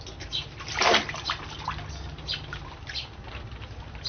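Small splashes and trickles of water as a child's hands scoop and slosh water in a plastic bucket in a shallow paddling pool, with a louder splash about a second in.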